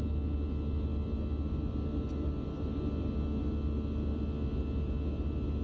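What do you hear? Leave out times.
Steady jet engine noise of an airliner in its climb after takeoff, heard inside the cabin: a loud deep hum with several faint steady whining tones above it.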